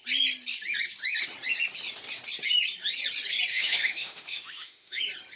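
Many small caged birds chirping and twittering at once in a dense, continuous chatter that thins out briefly about four and a half seconds in.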